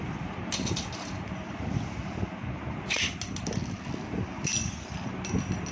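Sharp clacks of metal Beyblade spinning tops knocking against the plastic stadium and the hard floor: a few separate hits, one much louder about three seconds in. A faint high whine starts near the end.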